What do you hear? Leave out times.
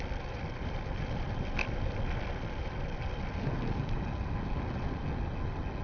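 Steady wind rumble on the microphone of a bike-mounted camera, with road bike tyres rolling on asphalt.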